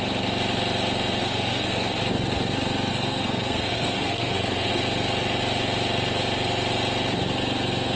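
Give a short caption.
Small gasoline engine of a homemade log splitter running steadily.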